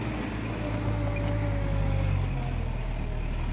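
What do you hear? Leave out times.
Heavy earthmoving machine's diesel engine working under load.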